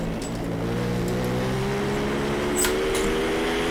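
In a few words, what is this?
motorcycle engine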